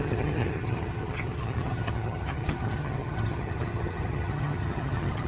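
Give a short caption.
Massey Ferguson tractor's diesel engine running steadily while its front-loader bucket scrapes mud and grass off the entryway.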